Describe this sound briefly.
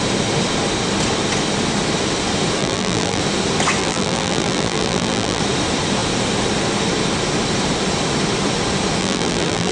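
Steady flight-deck noise of a jet airliner in flight.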